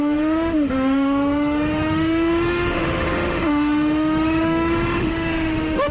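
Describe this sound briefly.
Kawasaki Z900 inline-four engine under way.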